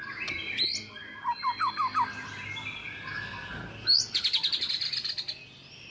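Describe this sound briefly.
White-rumped shama (murai batu) singing a long, loud run of varied phrases: rapid trills, clear whistled glides and harsh rattling notes.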